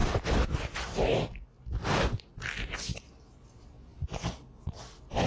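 A crumpled white facial tissue being crinkled and rubbed between hands close to the microphone, in about four bursts of crackly rustling with short pauses between them.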